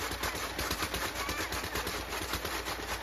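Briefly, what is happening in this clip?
An engine running steadily with a rapid, even knocking beat over a low hum.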